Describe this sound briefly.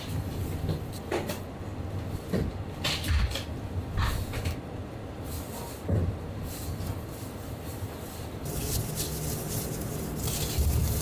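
Gloved hands turning cooked pork in a stainless steel mesh basket, with scattered metal clicks and knocks.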